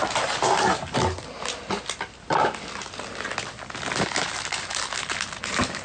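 Foil trading-card pack wrappers crinkling as they are handled, with a few sharper crackles.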